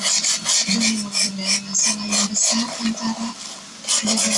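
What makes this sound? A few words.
shoe brush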